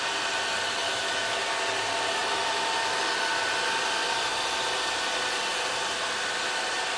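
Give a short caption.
Robot vacuum cleaner running across a tile floor: the steady whirr of its suction fan and brushes, with a few faint, steady, high whining tones.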